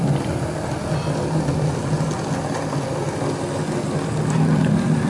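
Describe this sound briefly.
Model DMU train's small electric motor and wheels running along the track under DCC control.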